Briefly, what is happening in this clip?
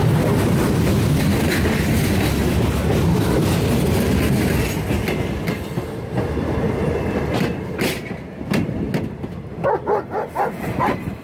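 Freight cars and passenger coaches rolling past at close range, their steel wheels clacking over the rail joints.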